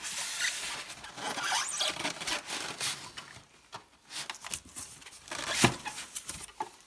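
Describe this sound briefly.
Packaging rustling and scraping against a cardboard box as an overlock sewing machine is lifted out of it.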